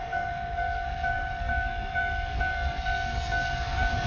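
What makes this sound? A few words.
crossing bell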